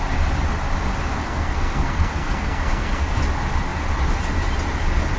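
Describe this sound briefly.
Class 43 HST power car with its VP185 diesel engine running at line speed, with steady rumble, rail noise and wind rush.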